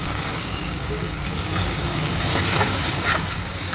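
Chopped onions sizzling in oil in a kadai, with ginger-garlic paste and turmeric just added, as a spatula stirs and scrapes through them; the sizzle grows a little louder past the middle.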